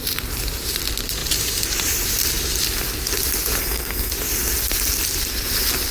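Dry grass and brushwood crackling and rustling in many small snaps as a leashed wolf pushes through a thicket and tall dry grass, with one sharper snap about a second in. A steady low rumble runs underneath.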